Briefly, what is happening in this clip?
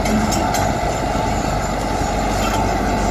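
Tata Hitachi Zaxis 120 excavator's diesel engine running steadily as it works.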